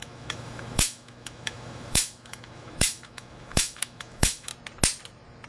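Piezo gas grill igniter snapping eight times at uneven intervals of about a second or less. Each snap is a spark fired into a multimeter's test lead in a static-discharge test.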